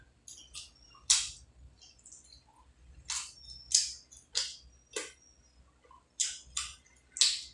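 Close-miked mouth sounds of eating chicken and rice by hand: sharp, wet smacks and chewing clicks, about a dozen at irregular intervals.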